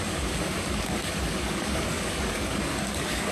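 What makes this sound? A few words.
river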